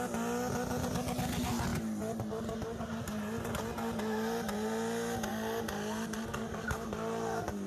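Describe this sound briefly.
Turbocharged Toyota 5A-FE four-cylinder engine in a Corolla held at high revs through a power slide, with the tyres spinning and squealing.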